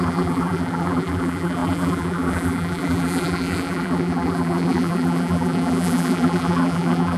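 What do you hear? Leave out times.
Rostselmash Acros 560 combine harvester running steadily while harvesting grain: a continuous engine and threshing drone.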